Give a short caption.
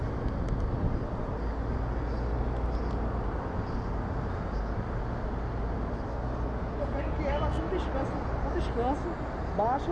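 Motorcycle engine running with steady wind and road noise on the bike-mounted camera's microphone, the Kawasaki Versys 650 parallel twin carrying the camera.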